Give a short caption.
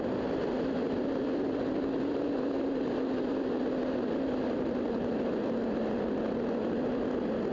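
Rushing airflow on a hang glider in free flight, loud wind noise over the frame-mounted camera's microphone, with a steady low hum that wavers slightly in pitch.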